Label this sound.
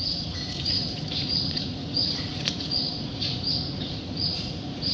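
bird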